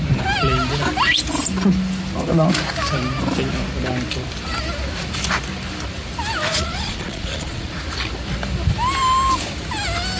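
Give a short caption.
Long-tailed macaques giving shrill squeals and squeaks.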